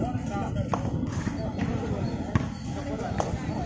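Voices of players and spectators at an outdoor kabaddi match, with a few sharp impacts about a second in, midway and near the end.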